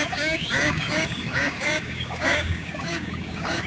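Waterfowl calling: a quick series of short, repeated honking calls, about two or three a second, that thins out after about two seconds.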